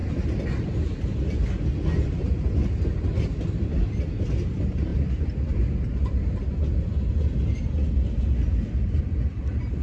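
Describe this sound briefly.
Freight cars of a CN train rolling past, a steady rumble and rattle of wheels on the rails with faint, brief squeals now and then.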